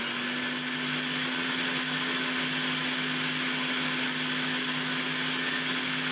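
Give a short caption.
Maharaja Whiteline mixer grinder running with its small steel jar, grinding dried tomato pieces into fine powder: a loud, steady motor whine.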